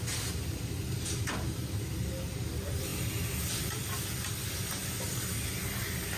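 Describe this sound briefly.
Steak, onions and peppers sizzling on a flat-top griddle while two metal spatulas chop and scrape through them, giving frequent sharp metal clacks over the steady sizzle. A steady low hum runs underneath.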